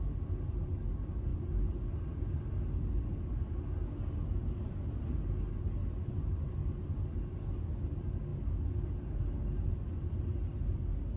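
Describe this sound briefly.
Steady low rumble of a car driving at highway speed, heard inside the cabin: road and tyre noise with engine hum.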